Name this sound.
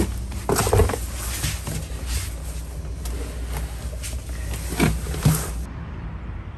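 thumps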